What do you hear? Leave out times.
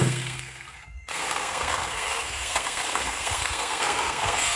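Saker 4-inch cordless mini chainsaw running and cutting through small branches.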